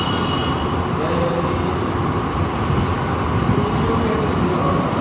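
Steady, even rushing noise of a room air cooler's fan running.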